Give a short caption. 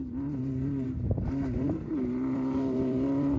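Class 11 Volkswagen Beetle desert race car's air-cooled flat-four engine running under load on rough dirt, its note dipping and rising as the revs change.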